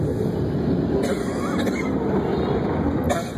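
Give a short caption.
Automatic car-wash tunnel machinery running, heard from inside the car.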